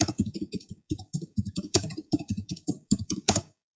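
Typing on a computer keyboard: a rapid run of keystrokes that stops about three and a half seconds in.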